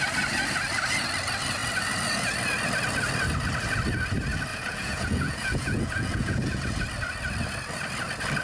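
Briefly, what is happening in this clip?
RC rock crawler truck's electric drive motor and gears whining as it drives.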